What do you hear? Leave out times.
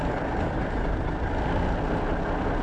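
The 1984 Freightliner cab-over's Cummins diesel engine running as the truck drives down a gravel road, under steady tyre and wind noise on the outside-mounted microphone.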